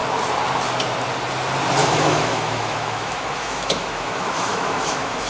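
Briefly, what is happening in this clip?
Hand-tool handling at a car's rear disc brake over a steady workshop hum.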